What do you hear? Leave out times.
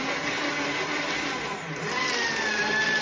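Electric paper shredder running as photo prints are fed through it one after another. Its motor whine rises and falls in pitch several times.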